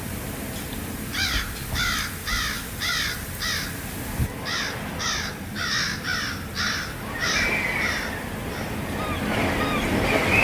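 A bird giving short, harsh calls in quick succession, about two to three a second, in two runs starting about one and a half seconds in, with fainter calls near the end. Low rumbling background noise runs underneath, with a single knock about four and a half seconds in.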